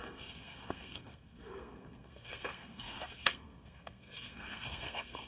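Pages of a large hardcover book being turned and smoothed by hand: soft paper rustling and sliding, with one sharp tick about three and a half seconds in.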